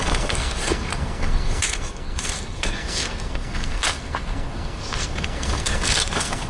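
Folding camp chair being opened out and set down on gravel: several sharp clicks and knocks from its frame, with fabric rustling and scraping in between.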